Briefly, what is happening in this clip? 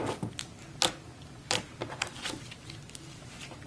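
Soft, creamy pink slime being stretched, folded and squeezed by hand, giving faint, irregular little crackles and pops.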